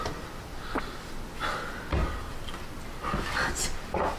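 A person breathing hard in short puffs from the burn of spicy chicken feet, with about four sharp knocks on the table roughly a second apart.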